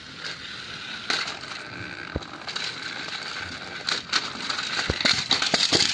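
Battery-powered toy trains rattling along plastic track with scattered clicks and knocks, then a burst of loud clattering about five seconds in as the cars tip off the track.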